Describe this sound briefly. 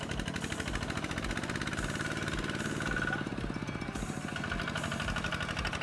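Kubota ZT155 walking tractor's single-cylinder diesel engine running under load with a fast, steady chugging beat, pulling a trailer loaded with rice sacks through deep mud.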